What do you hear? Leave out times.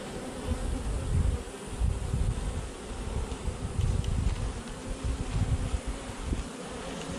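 Honeybees buzzing steadily around an opened hive as the frames are worked loose.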